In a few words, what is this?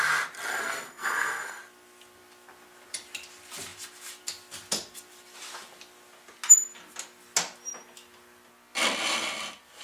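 hand saw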